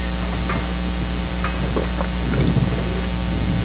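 Steady low electrical hum of the room with a few faint, light clicks and knocks from objects being handled at the altar.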